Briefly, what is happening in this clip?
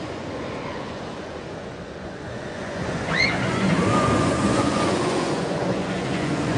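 A roller coaster train running along its track.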